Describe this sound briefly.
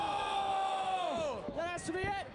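A body landing hard on the wrestling ring's canvas from a top-rope dive.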